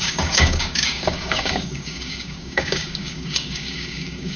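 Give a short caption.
Small potter's hand tools being handled and set down, giving a few sharp knocks and light clinks.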